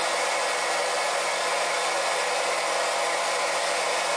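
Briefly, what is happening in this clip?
Small electric transfer pump running steadily, circulating propylene glycol antifreeze from a bucket through a boiler's heating zone to purge the air out of it.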